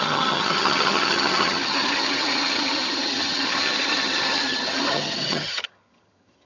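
Cordless drill turning a large hole saw in reverse, cutting a hole through the plastic wall of a rainwater tank, which keeps the saw from grabbing. It is a steady whir with a thin high whine and cuts off suddenly about five and a half seconds in.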